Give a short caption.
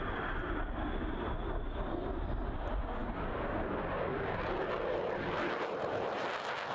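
Jet noise from an F-22 Raptor's twin turbofan engines during a low pass. It is loud and steady.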